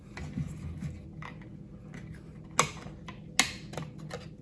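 Small clicks and taps from handling the Ferrari 360 F1 gear selector unit as the retaining prongs of its back plate are released by hand, with two sharper snaps about two and a half and three and a half seconds in.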